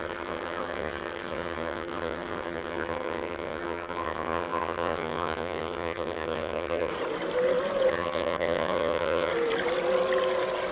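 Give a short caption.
Stream water rushing and splashing around a 1/10-scale RC crawler as its 540 35T electric motor and drivetrain whine, the pitch wavering as the truck pushes through the water.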